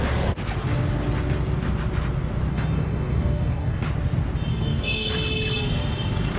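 Steady low rumble of a two-wheeler riding through city traffic, engine and wind on the microphone. A vehicle horn honks for about a second a little past the middle.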